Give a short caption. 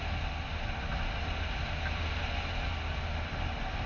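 Toyota Land Cruiser LJ70's diesel engine running steadily as it drives slowly along a rough track, a continuous low rumble. A higher hiss swells and fades several times over it.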